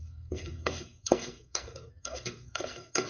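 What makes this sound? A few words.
spoon in pot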